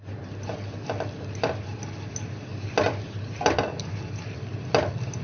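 A spoon scraping and tapping against a hot nonstick pan as it spreads cooking oil, a quick irregular run of strokes about every half second, with the oil sizzling.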